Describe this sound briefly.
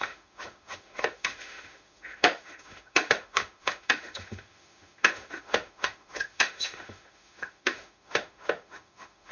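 Plastic rice paddle tapping, clicking and scraping against the side of a clear mixing bowl while cutting sushi vinegar into cooked rice.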